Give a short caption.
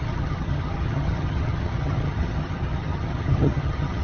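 Steady road noise from a moving vehicle heard from inside the cabin: a low rumble of engine and tyres, with a couple of light bumps.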